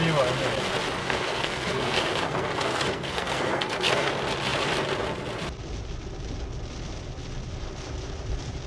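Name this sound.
rain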